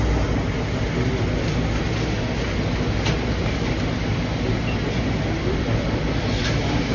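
Steady low rumble of engine and airflow noise inside the cabin of a Boeing 737-800 airliner, with a few faint clicks near the end.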